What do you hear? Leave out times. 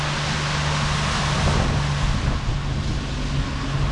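Outboard motor of a small fishing boat running steadily under way, a constant low hum, with wind buffeting the microphone and water rushing past the hull.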